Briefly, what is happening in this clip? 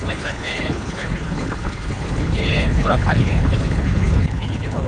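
Engine and road noise inside the cabin of a Tata Magic shared van on the move, with faint voices in the background.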